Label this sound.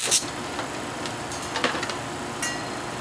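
welding arc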